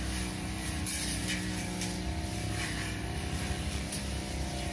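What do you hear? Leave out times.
A 328 brush cutter engine running steadily at working speed, its pitch wavering slightly as the 45 cm blade cuts through grass and weeds, with frequent brief ticks over the engine sound.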